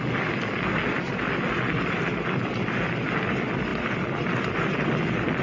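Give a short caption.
Steady rush of wind buffeting the microphone while riding a bicycle at speed, with no distinct events.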